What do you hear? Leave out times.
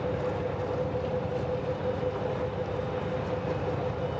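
Vaporetto's diesel engine running steadily underway, a constant hum over the wash of water along the hull.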